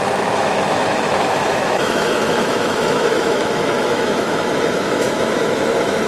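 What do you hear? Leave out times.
Knife blade clicking sharply against a marble slab as sticks of chocolate are sliced.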